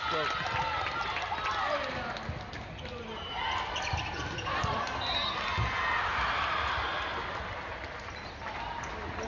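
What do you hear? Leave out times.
Volleyball hits during an indoor rally: sharp smacks of the ball off hands and arms.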